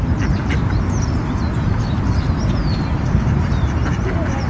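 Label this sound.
duck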